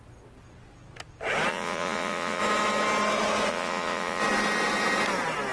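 Battery-powered Werktough cordless leaf blower: after a click about one and a half seconds in, its motor and fan spin up quickly to a steady whine with air rushing, run for nearly four seconds, then cut off and wind down with a falling whine.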